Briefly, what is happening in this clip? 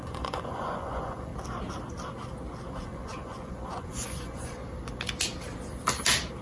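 Marker tip stroking softly across paper while colouring.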